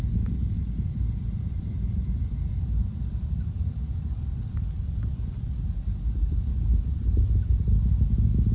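Distant rocket launch rumbling: a low, deep, crackling roar that swells a little louder near the end.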